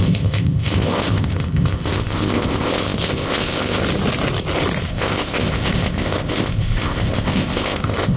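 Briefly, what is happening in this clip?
Plastic Shein mailer bags crinkling and rustling as clothes are pulled out and handled.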